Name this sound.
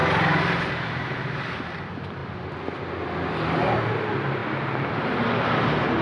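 engine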